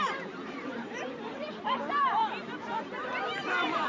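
Overlapping shouts and chatter from several voices, many of them high children's voices, with no clear words.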